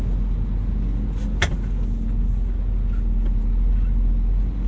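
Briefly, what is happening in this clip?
Scania R440 truck's straight-six diesel engine running steadily at low speed as the truck pulls away, heard mostly from inside the cab as a low drone.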